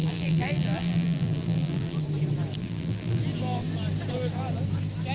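Autocross race car engines running steadily as small hatchbacks lap a dirt track, a continuous drone with a small shift in pitch about three and a half seconds in. Faint voices sound over it, and there is a single click about halfway through.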